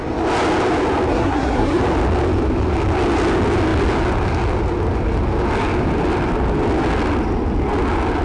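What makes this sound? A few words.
jet aircraft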